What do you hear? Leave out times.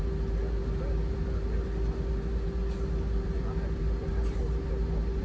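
Cabin sound of an Airbus A319-132 taxiing: steady rumble from its IAE V2500 engines and the wheels rolling on the taxiway.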